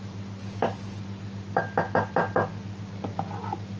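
A handful of sharp knocks and clicks as hard things tap against a clear plastic blender cup: one about a second in, then a quick run of five or six near the middle with a short ring, and a few faint ticks near the end.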